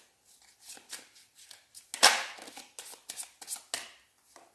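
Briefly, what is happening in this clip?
A deck of tarot cards being shuffled by hand: a string of irregular soft clicks and snaps of card on card.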